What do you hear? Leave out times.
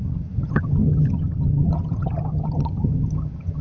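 Muffled underwater rushing and gurgling of the sea heard through a submerged camera, dull with little treble.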